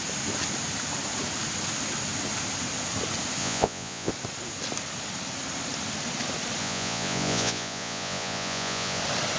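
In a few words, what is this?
waterfall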